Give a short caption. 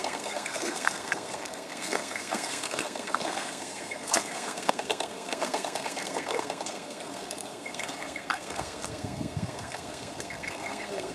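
Shallow pond water trickling and lapping, stirred by a person wading and by whiprays feeding at the surface, with scattered small clicks and splashes.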